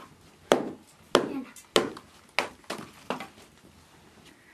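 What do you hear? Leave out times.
A dried dung fuel cake being chopped apart with a hand tool on an earth floor: a few light knocks.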